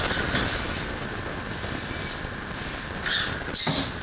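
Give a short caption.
Servos of a homebuilt six-legged walking robot whirring in short bursts as its legs step, with the feet tapping on the tile floor.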